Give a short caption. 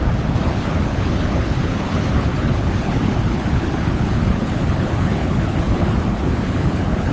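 The Waikato River at Huka Falls rushing as white water through a narrow volcanic rock ravine: a loud, steady rushing of water.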